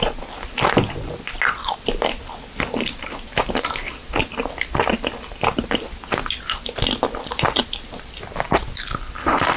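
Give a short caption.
Close-miked chewing and biting of a soft Nutella financier: a dense, irregular run of small wet mouth clicks and smacks, picked up by a mic clipped at the collar.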